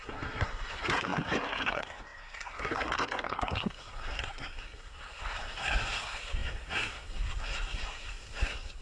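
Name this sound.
water splashing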